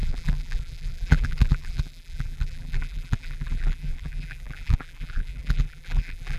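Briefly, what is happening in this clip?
Mountain bike jolting down a rough, muddy, snowy trail: an irregular stream of knocks and rattles over a low rumble.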